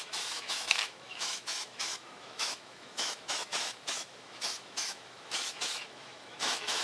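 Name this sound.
spray can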